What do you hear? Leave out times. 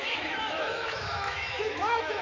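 Basketball game in a gym: a basketball bouncing on the hardwood floor under constant overlapping voices of players and spectators, with echo from the large hall.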